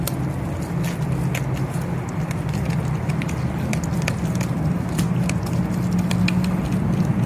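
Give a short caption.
A dog chewing and crunching on a whole raw halibut, bones and skin cracking in small irregular clicks, over a steady low hum.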